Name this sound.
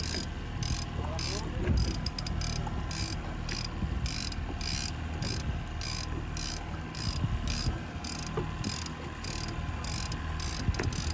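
fishing reel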